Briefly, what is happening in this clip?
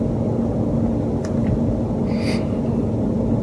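Steady low hum of room background.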